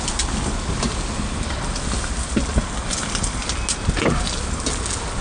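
An egg frying in a small frying pan on a camp stove, with a steady crackling sizzle. A few sharp clicks and knocks of utensils and dishes come through it, the loudest a little past the middle.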